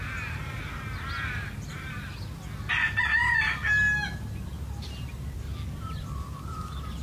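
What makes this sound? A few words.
rooster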